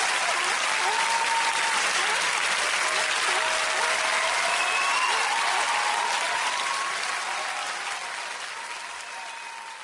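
Crowd applauding, with a few voices calling out or whistling over the clapping, fading out gradually.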